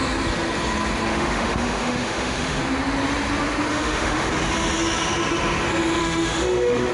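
Go-karts running laps on an indoor track, their motors making a steady drone that rises and falls in pitch as they speed up and slow down, in a reverberant hall. A single sharp knock about one and a half seconds in, and the drone gets louder near the end.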